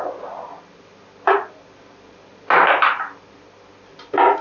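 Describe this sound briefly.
Glass jars and wooden-lidded canisters being picked up and set down on a kitchen countertop: about five separate knocks and clinks.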